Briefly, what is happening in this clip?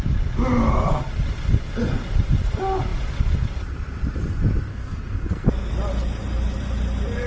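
Live sound of a pickup-truck pull.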